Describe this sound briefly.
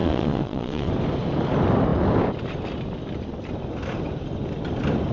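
Motorcycle engine of a motorcycle-and-sidecar tricycle running on the move, with road noise.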